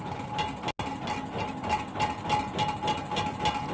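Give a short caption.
Fishing boat's engine running steadily at idle, a regular rapid pulsing beat over a steady hum.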